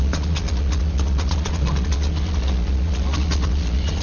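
Steady low electrical hum on the recording, with irregular light clicks and taps from handling things at the meeting table.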